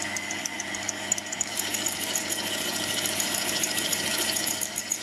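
Milling machine running a 5/16-inch drill through a cast iron valve chest as it breaks into the drilled hole beyond: a steady motor hum with a high whine and rapid, regular ticking that gets louder about two seconds in.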